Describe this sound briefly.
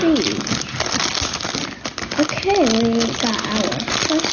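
Thin clear plastic packaging crinkling and rustling in irregular bursts as it is handled and torn open. There are a few sharp crackles.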